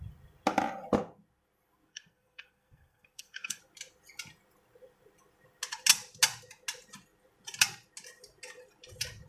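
Plastic and metal parts of a dry clothes iron being handled and fitted together: a run of sharp clicks, taps and knocks, with a louder scraping rattle about half a second in.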